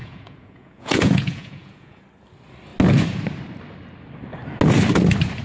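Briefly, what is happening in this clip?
Aerial fireworks from finale cakes bursting overhead.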